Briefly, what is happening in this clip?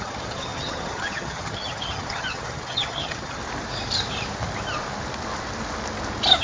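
Light rain falling steadily.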